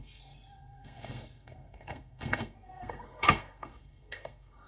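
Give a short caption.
Hard plastic toy food being handled: scattered light clicks and knocks as a plastic toy fish is lifted out of a plastic basket and handled.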